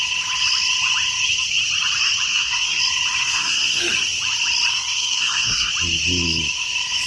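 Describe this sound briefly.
Night-time chorus of frogs and insects: a steady high insect trill under frog calls that repeat evenly throughout.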